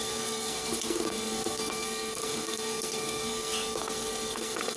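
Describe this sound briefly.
Wooden rolling pin clicking and knocking irregularly against a rolling board as paratha dough is rolled out, over a steady background hum.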